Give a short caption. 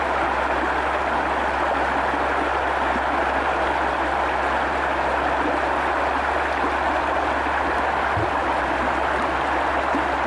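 Shallow mountain stream running over a stony, pebble bed: a steady rush and ripple of water.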